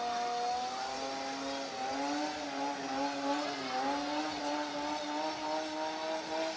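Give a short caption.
Toyota 2JZ straight-six engine held at high revs under load during a long burnout.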